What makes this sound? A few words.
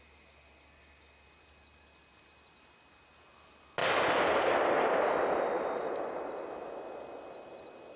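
gunshot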